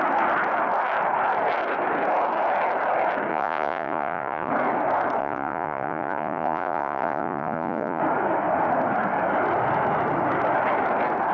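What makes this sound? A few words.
jet engine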